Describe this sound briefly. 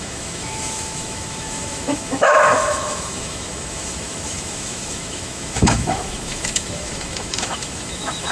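Hens in a chicken run.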